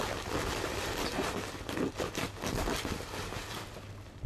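Plastic bubble wrap crinkling and crackling as it is handled and pulled apart, with many sharp crackles that are densest in the middle and die down near the end.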